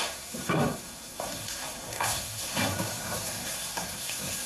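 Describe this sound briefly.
Wooden spoon stirring and scraping beef chunks around a nonstick pot, with the spiced meat sizzling as it fries. Scattered knocks of the spoon against the pot.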